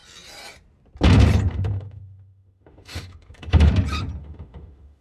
Sound effects > Objects / House appliances
Indoor Door with plastic glass window 2
Subject : A door inside the house, with a plasticky glass window. Date YMD : 2025 04 22 Location : Gergueil France Hardware : Tascam FR-AV2 and Rode NT5 microphones in a XY setup Weather : Processing : Trimmed and Normalized in Audacity. Maybe with a fade in and out? Should be in the metadata if there is.